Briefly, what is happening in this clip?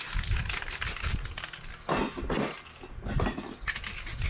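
Aerosol spray-paint can worked over a painted panel: a hiss of spraying with a busy run of small clicks and crinkles.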